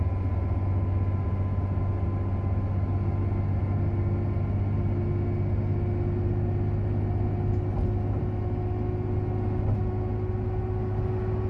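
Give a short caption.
Inside a DAF DB250 Lowlander double-decker bus under way: a loud whine from the axle, climbing slowly in pitch as the bus gathers speed, over the steady low drone of the engine.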